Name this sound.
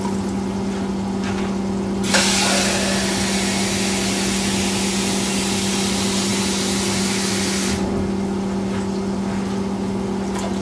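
running water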